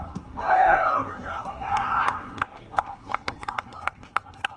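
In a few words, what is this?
kickball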